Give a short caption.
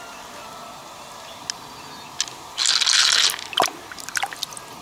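Water splashing and pouring in several bursts as a large freshwater mussel shell is dipped and rinsed in shallow river water.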